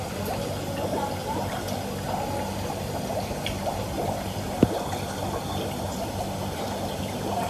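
Water bubbling and trickling over a steady low hum, with one sharp click about four and a half seconds in.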